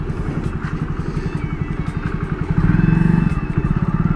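Motorcycle engine running with a fast, even beat, getting louder about three seconds in.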